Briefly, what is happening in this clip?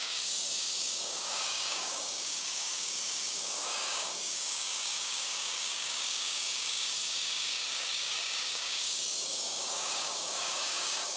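Dry ice blaster running at its maximum 120 PSI, a loud steady hiss of the blast jet playing over a car's painted front guard, changing tone a few times.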